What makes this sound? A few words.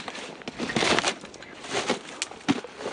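rustling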